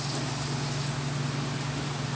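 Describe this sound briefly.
Pork belly sizzling on a grill pan over a portable tabletop stove: a steady frying hiss over a low hum.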